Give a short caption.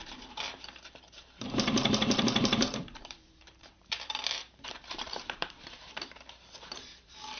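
Juki 1541 industrial walking-foot sewing machine stitching through canvas and leather layers in three runs.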